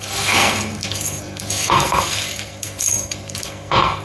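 Fried boondi being pushed by hand across a steel plate and into a steel mixer jar: the little fried grains rustle and scrape over the metal, with a few sharp clinks of steel on steel, the loudest about two seconds in and near the end.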